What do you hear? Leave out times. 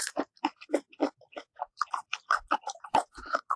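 Close-up biting and chewing of crunchy sour mango, a dense run of crisp crunches and smaller chewing clicks.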